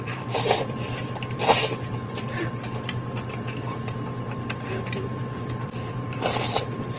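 Close-up eating sounds: a mouthful of tofu noodles in tomato sauce slurped and chewed, with a few short wet mouth sounds. A steady hum runs underneath.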